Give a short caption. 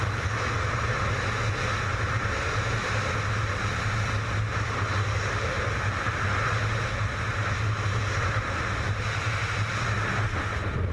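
Strong wind rushing over the camera microphone during skydiving freefall, a loud steady roar and rumble.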